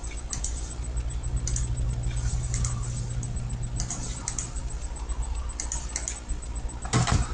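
Scattered light clicks of a computer mouse and keyboard at a desk, with one louder knock near the end, over a steady low electrical hum.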